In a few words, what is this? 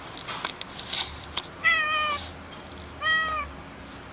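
cat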